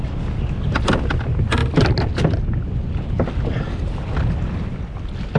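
Wind buffeting the microphone aboard a small boat at sea, a steady low rumble, with a cluster of sharp knocks or splashes about one to two and a half seconds in and another one near the end.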